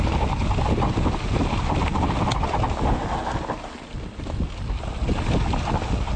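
Mountain bike rolling over rough ground, with a continuous rattle and knocks from the tyres and frame and wind on the microphone; the noise eases briefly about halfway through.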